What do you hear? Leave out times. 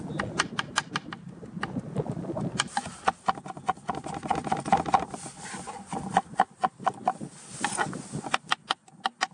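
Kitchen knife chopping tomato pulp on a wooden cutting board: quick runs of sharp taps as the blade strikes the board, broken by short pauses.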